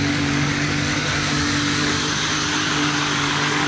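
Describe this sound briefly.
Superstock pulling tractor's turbocharged diesel engine running flat out at steady high revs.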